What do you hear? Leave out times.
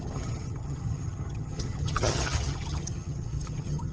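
A hooked striped bass splashing at the water's surface beside a kayak.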